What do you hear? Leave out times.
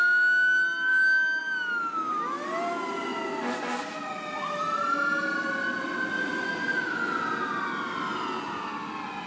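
Pierce fire engine responding.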